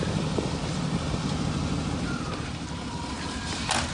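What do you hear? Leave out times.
1995 Chevrolet 3/4-ton pickup engine running.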